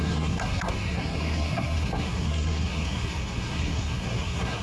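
A steady, low, engine-like mechanical hum that eases near the end, with a few sharp clicks about a second and one and a half seconds in.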